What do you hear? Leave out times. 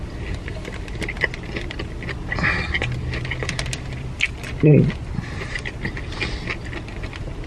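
Close chewing and crunching of an extra crispy fried chicken tender with a pickle slice, a run of small crackles.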